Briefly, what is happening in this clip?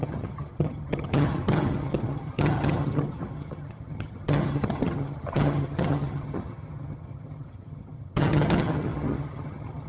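Fireworks display.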